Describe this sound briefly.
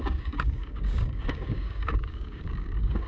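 Wind rumbling on a bicycle-mounted GoPro's microphone as the bike rides along, with frequent sharp clicks and rattles from the bicycle jolting over the path.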